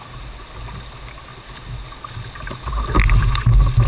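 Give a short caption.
Whitewater rushing and splashing against a Jackson Coosa kayak's hull and deck as it runs a rapid, with a low rumble and irregular loud splashes.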